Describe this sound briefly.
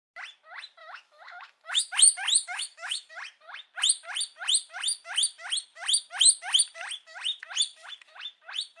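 Guinea pig squeaking.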